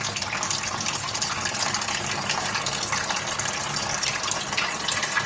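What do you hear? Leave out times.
Thin stream of water running steadily from a kitchen tap and splashing into a stainless-steel sink, with a couple of faint knocks.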